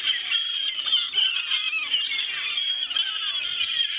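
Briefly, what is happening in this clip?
A flock of herring gulls calling over one another without a break, a dense clamour of high squealing cries as they squabble over scraps of food.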